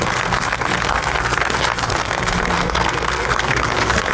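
A small group of people applauding: a steady clatter of many hands clapping.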